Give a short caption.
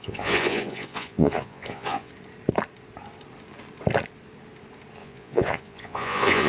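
Close-up eating sounds of a napa-cabbage-shaped ice cake being bitten and chewed: several bouts of crackly biting and chewing with short pauses between.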